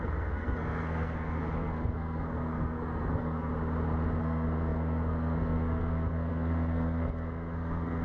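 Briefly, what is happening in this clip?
Fiat Abarth 595's 1.4-litre turbocharged four-cylinder exhaust note at a steady motorway cruise, picked up right beside the tailpipes, with wind noise on the microphone.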